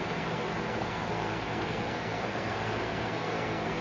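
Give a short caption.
Steady background hiss with a faint low hum, and no distinct sound event.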